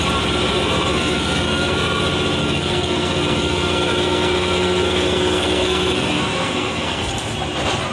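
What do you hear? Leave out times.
A JR West KiHa 120 diesel railcar running, heard from inside. The diesel engine drones steadily under the wheel and track noise.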